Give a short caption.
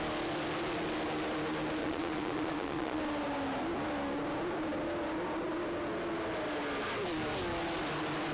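Super 6000 class GR Supra stock cars' V8 engines driving past one after another and pulling away down the straight.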